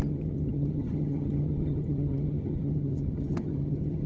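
Steady low rumble of a jet airliner cabin in flight: engine and airflow noise heard from a window seat, with a few faint clicks.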